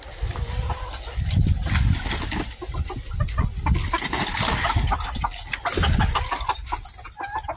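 Backyard chickens clucking in their coop, over a low rumble and scattered clicks close to the microphone.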